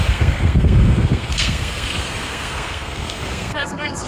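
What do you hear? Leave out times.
Small waves breaking and washing over a shingle beach, with wind buffeting the microphone.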